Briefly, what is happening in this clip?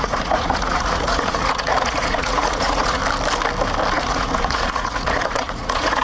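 Wheel made of cola-filled plastic bottles taped around a car rim, rolling slowly on pavement: a steady, dense crackle and crunch of plastic bottles and tape against the ground, over a low rumble.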